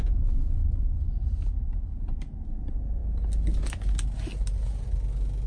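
Low, steady cabin rumble of a 2011 Kia Sorento on the move: road and engine noise, with the engine running very smoothly. A few light clicks and rattles come in the second half.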